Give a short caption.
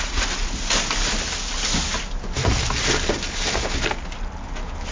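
Clear plastic trash bags crinkling and rustling as they are handled and pulled about in a metal dumpster.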